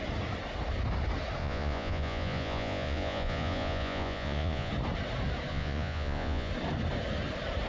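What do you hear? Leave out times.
Wind buffeting the microphone in irregular gusts over the steady wash of small sea waves.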